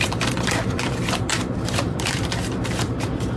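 A deck of oracle cards being shuffled by hand: an irregular run of short, light clicks as the cards slide over one another.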